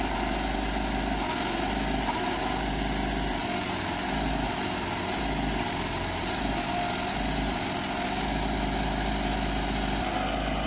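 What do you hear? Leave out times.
Sonalika DI 35 tractor's three-cylinder diesel engine running steadily under load, with the tractor and its loaded trolley stuck in deep mud.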